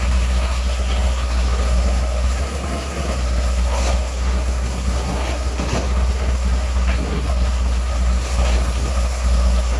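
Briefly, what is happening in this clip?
Long-reach excavator's diesel engine running steadily as it works, with a few sharp knocks from the machine.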